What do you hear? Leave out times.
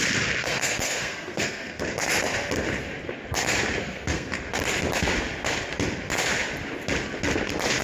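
Consumer aerial firework battery firing shot after shot.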